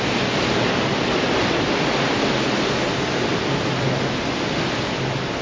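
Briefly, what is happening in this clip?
Water rushing and churning between a pilot boat and a ship's hull as the boat runs alongside, with a low steady engine hum underneath.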